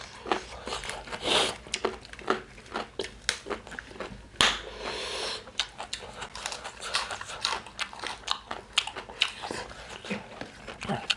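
Close-miked eating sounds: two people chewing and smacking their lips while fingers mix rice and mutton curry on steel plates, a steady run of short wet clicks. One longer, louder noise comes about four and a half seconds in.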